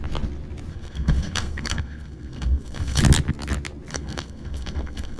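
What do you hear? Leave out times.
Fingertips tapping and scratching on the textured surface of a round relief picture of the Earth: soft, irregular taps and scrapes, with a few louder scrapes.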